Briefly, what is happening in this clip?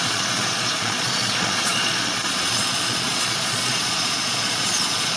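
Shortwave SSB receiver audio with no signal on frequency: a steady hiss of static and band noise.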